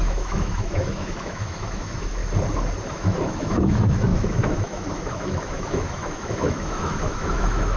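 River current rushing and lapping around a small boat in rapids, with wind buffeting the microphone. A brief bump about three and a half seconds in.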